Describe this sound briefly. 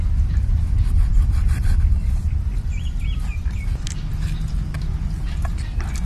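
Knife blade cutting through raw chicken on a metal plate: irregular soft clicks and crackles as it goes through skin and joints, over a steady low rumble.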